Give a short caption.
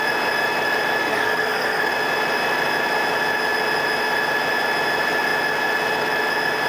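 CSX diesel freight locomotive running steadily close by, a loud even engine sound with a constant high whine.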